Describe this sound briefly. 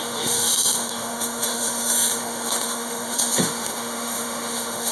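Honey bee swarm buzzing in a steady low drone.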